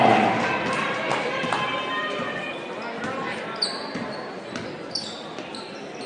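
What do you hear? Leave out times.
Gym sounds of a basketball game on a hardwood court: the ball bouncing, short knocks and squeaks from the play, and players' and spectators' voices echoing in the large hall.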